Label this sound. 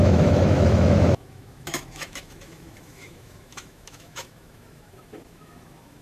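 kitchen noise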